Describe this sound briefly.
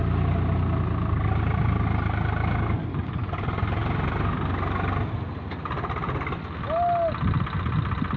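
Swaraj tractor's diesel engine running steadily while towing a trailer loaded with potato sacks.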